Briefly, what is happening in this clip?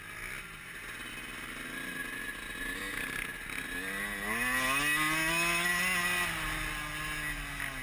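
Dirt bike engine heard from the rider's helmet.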